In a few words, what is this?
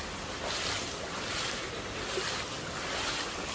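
wading footsteps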